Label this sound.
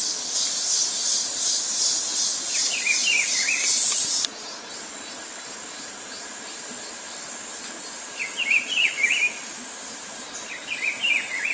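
insect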